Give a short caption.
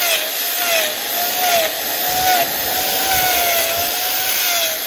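Electric angle grinder trimming horn from a lame cow's claw in search of a hidden lesion. The motor whine dips in pitch again and again as the disc is pressed into the hoof.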